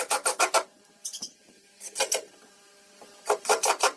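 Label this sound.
impact driver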